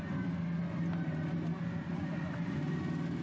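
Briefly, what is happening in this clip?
A motor vehicle's engine running with a steady low hum that swells and fades, under the voices of people in the street.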